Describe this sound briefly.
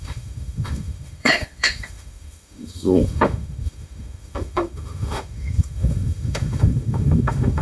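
Scattered clicks and knocks from a steel pry bar levering a dented Volvo V70 front wing back out against a wooden wedge, as the sheet metal is pushed and the tools shift.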